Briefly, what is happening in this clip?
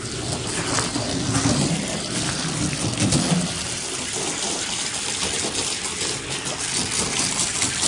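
Garden hose spraying water onto a car's painted bonnet and side panels, a steady hiss with water splashing and running off the paint.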